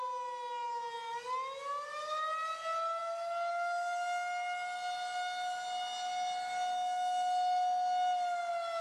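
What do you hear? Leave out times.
Federal Signal 2001-130 rotating electromechanical siren sounding the attack signal, a wail.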